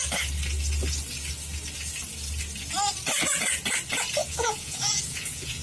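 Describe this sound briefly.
Baby laughing in short high-pitched bursts.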